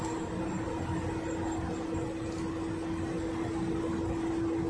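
A 2015 GAZelle Next minibus heard from inside the passenger cabin while driving at a steady speed: constant engine drone and road rumble, with a steady humming tone over it.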